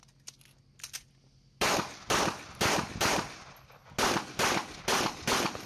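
Pistol shots in rapid pairs: eight shots fired as four double-taps, each pair about half a second apart, beginning about two seconds in after a few faint clicks.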